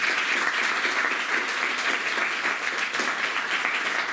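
An audience applauding, with dense, steady clapping from many hands.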